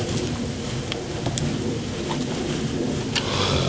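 A low, steady rumble, with a few faint clicks.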